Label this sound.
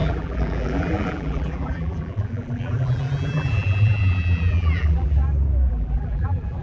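car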